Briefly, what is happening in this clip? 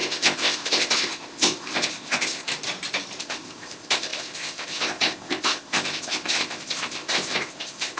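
Hailstones pelting down in a heavy hailstorm: a dense, unbroken clatter of rapid, irregular impacts.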